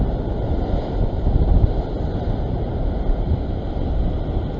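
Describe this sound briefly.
Rough surf breaking and churning in white water, a steady rush, with wind buffeting the microphone.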